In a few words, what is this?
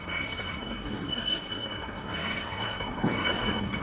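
scissor lift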